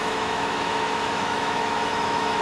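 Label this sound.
crane machinery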